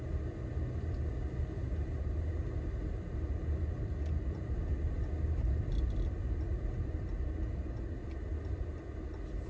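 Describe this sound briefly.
Vehicle driving on a snow-covered highway in a blizzard: a steady low rumble of road and wind noise.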